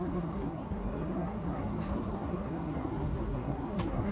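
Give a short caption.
Steady roar of airflow and engine noise inside a Boeing 777-200LR cabin in cruise, with a few faint clicks.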